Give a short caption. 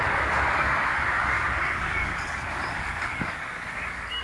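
Outdoor garden ambience.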